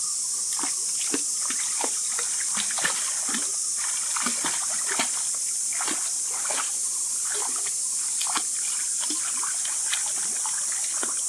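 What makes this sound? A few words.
dog splashing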